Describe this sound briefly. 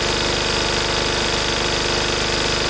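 1994 Lister Petter AD1 single-cylinder air-cooled diesel generator set running steadily at its governed 3000 rpm.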